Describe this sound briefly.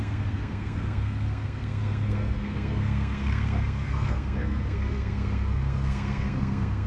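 Diesel engine of a semi-truck arriving, running low and growing steadily louder as it pulls in close.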